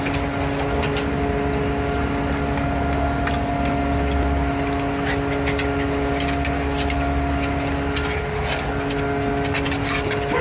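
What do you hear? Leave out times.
Cairn terrier panting, with scattered light clicks, over a steady machine hum.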